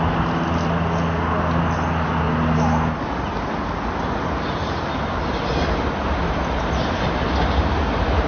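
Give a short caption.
Steady low hum of a distant approaching train, with small birds chirping now and then.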